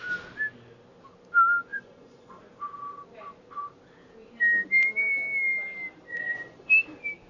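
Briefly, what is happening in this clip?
A person whistling a slow tune.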